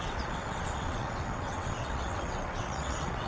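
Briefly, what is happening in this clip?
Backyard birds calling.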